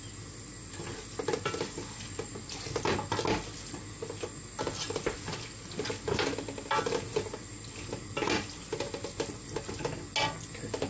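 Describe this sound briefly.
Long wooden spoon stirring a thick mutton-and-yogurt mixture in a large aluminium stockpot, with irregular knocks and clicks as the spoon hits the pot's side.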